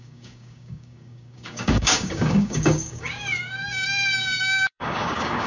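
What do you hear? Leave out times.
Domestic cat jumping onto a counter with a few knocks and scuffles.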